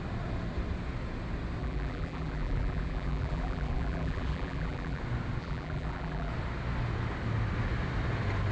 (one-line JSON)
{"title": "Qingtian St., Da’an Dist. - Alley", "date": "2012-09-03 14:27:00", "description": "At the entrance to university classrooms, Traffic Sound, Alley\nBinaural recordings, Sony PCM D50", "latitude": "25.03", "longitude": "121.53", "altitude": "16", "timezone": "Asia/Taipei"}